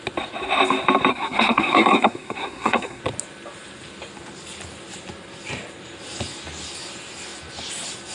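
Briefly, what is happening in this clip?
Camera being picked up and moved.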